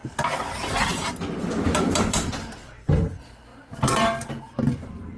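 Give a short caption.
A wooden spatula scraping and knocking against a frying pan as it spreads oil. There are a few sharp knocks and clinks.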